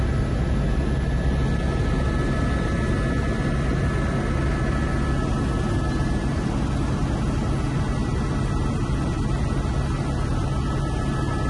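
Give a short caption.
Helicopter in flight heard from inside the cockpit: a steady low drone of rotor and turbine engine, with a faint steady high whine over it.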